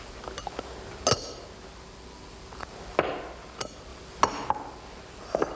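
Metal cups-and-balls cups clinking against one another as a nested stack is pulled apart and the cups are set down on a cloth-covered table. The result is a string of sharp, irregular clinks and taps.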